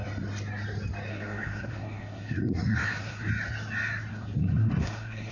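Western swamphen held in the hand giving a short run of harsh, crow-like squawks about two and a half seconds in. Two low thuds come before and after the calls, and a steady low hum runs underneath.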